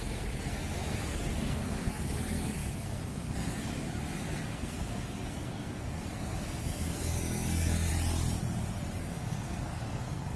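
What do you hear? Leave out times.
Road traffic passing on a busy multi-lane street.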